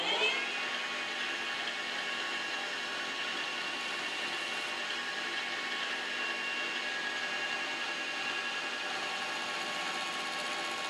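Metal lathe starting up, its gear drive whining up to speed over about a second, then running steadily with a several-toned gear whine that eases off near the end.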